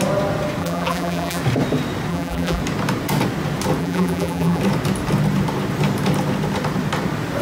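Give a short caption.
Small clicks and ticks of a screwdriver working the screw terminals on a solar charge controller's terminal block, irregular and faint.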